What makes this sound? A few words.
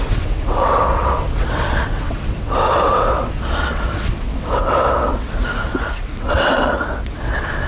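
breathing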